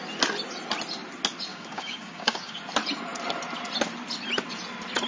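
Chickens clucking, with small birds chirping. Short sharp clicks come at irregular spacing, roughly every half second.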